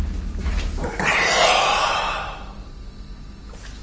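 A man's long, breathy sigh starting about a second in and fading away over a second and a half, after a low rumble in the first second.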